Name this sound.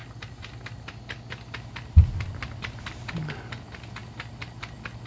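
model steam engine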